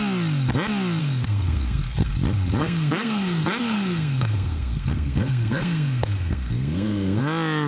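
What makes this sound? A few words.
motorcycle exhaust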